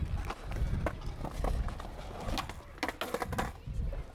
Saint-Nazaire, France - Comme sur des roulettes
Céleste et Emma ont confié leur micro à Paul skateur. Ambiance au Skate Park. Radio La Tribu.
23 September 2015, 16:00